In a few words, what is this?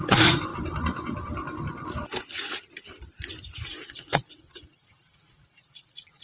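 air rifle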